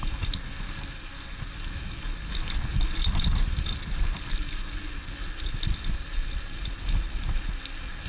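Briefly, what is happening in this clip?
Bicycle riding over a concrete sidewalk: a steady rumble of tyres and frame, with irregular knocks and rattles as the wheels cross the pavement joints.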